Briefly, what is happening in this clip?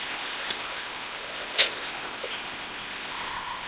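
Heavy rain falling steadily on the ground, pavement and roofs: an even hiss.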